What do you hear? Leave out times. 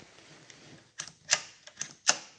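Irregular sharp plastic clicks, knocks and rustling as the yellow air filter of a Husqvarna 445 II chainsaw is handled, lifted away and fitted back over the carburettor, with the parts around the choke lever worked by hand.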